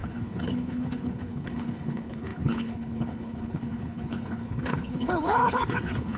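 Alpine mountain coaster sled running down its tubular steel track: a steady rumble with a constant hum from the wheels on the rails and many small rattling clicks. About five seconds in, a rider's voice cries out briefly with a wavering pitch.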